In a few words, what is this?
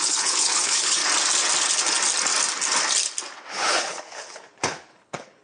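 pasta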